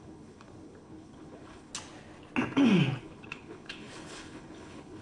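A woman sneezes once into a paper napkin about two and a half seconds in: a sharp burst whose voice drops steeply in pitch. Faint small clicks and rustles come before and after it.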